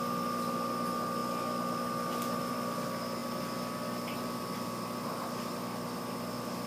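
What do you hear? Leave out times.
A steady indoor machine hum with several fixed tones over a light hiss, unchanging throughout.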